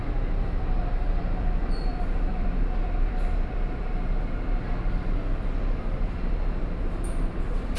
Roosevelt Rd., Taipei City - Tamsui Line (Taipei Metro)
from Taipower Building Station to Chiang Kai-Shek Memorial Hall Station, Binaural recordings, Sony PCM D50 + Soundman OKM II
Taipei City, Taiwan